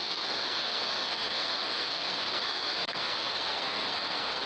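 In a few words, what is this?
ambient noise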